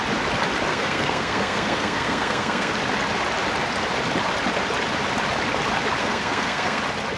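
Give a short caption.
Shallow rocky stream water running over stones: a steady rushing and gurgling.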